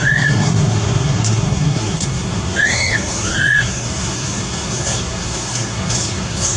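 Four short, high animal calls that each rise and fall in pitch, in two pairs: one pair right at the start and another about two and a half seconds in, over a faint low rumble.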